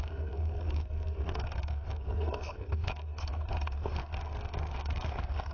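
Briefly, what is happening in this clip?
Steady low wind rumble on a handlebar-mounted action camera's microphone, with the rattle and small knocks of a bike riding over a dirt singletrack trail.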